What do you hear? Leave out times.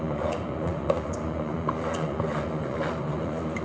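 Steady mechanical hum in a kitchen, with a few faint light clicks and taps.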